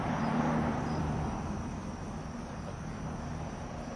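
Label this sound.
vehicle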